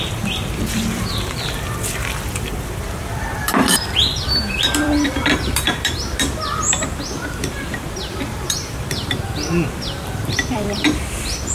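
Spoons clinking against small ceramic bowls, with a sharp clink about three and a half seconds in and a cluster of lighter clinks over the next few seconds. Under it, a bird repeats a short falling chirp many times.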